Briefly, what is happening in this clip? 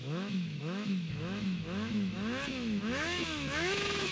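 600 cc motorcycle engine of a kart cross, running steadily.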